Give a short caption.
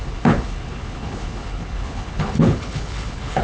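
Four light knocks and taps of a steel ruler handled against a cordless jigsaw's metal base plate on a workbench.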